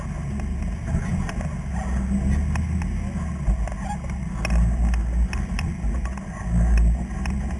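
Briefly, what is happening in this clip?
Off-road vehicle's engine running at low speed over rough ground, its low rumble swelling and easing several times, with scattered sharp knocks and clatters throughout.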